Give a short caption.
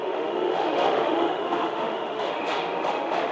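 New York City subway R train pulling into the station and braking, with a loud rumble of wheels on rail and a high steady squeal from the wheels.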